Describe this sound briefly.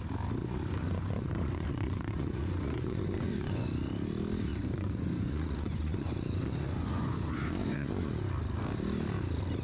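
Many trail motorcycles running and revving at once, their engine notes overlapping and rising and falling without a break.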